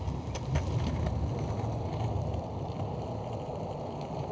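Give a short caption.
Globe Big Blazer cruiser skateboard's wheels rolling, a steady rumble on an asphalt path.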